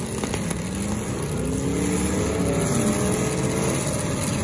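Several demolition derby cars' engines running and revving as the cars push around in the mud, their pitch rising and falling.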